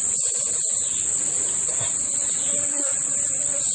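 Insects trilling in one steady, high-pitched drone that never breaks.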